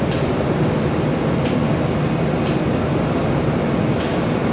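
Jewelry laser welding machine running with a steady hum, and four faint sharp ticks about a second to a second and a half apart as single laser pulses fire.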